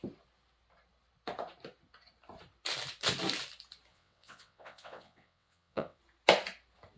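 Plastic top cover of a Proyama chainsaw being handled and pressed onto the saw body: scattered clicks and plastic clatter, a rasping scrape about three seconds in, and a sharp knock near the end. The cover is a poor fit.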